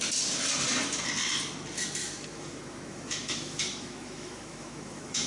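Clatter of small hard objects being handled: a knock at the start, then a quick run of clicks over about two seconds, and a few more clicks later on.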